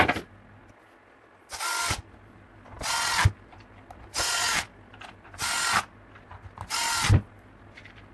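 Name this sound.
power drill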